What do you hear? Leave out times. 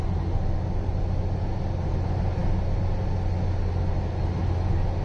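Truck engine running steadily with a heavy low rumble and road noise, heard from inside the cab while driving over a rough dirt road.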